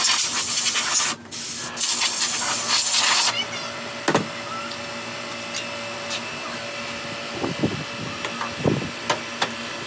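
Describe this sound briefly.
An aerosol spray can hisses into a rice milling machine in two bursts.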